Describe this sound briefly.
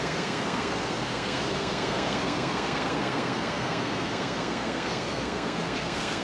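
Ocean surf washing onto the beach as a steady, even hiss.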